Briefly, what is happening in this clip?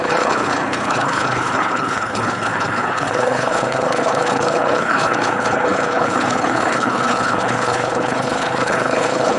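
ATV engine running under way on a muddy trail.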